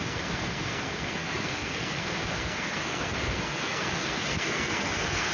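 Steady rushing hiss of the Kinchkha waterfall, heard from the top of the gorge.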